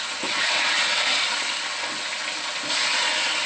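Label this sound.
frying food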